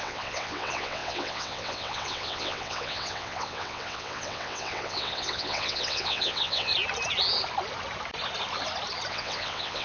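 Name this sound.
stream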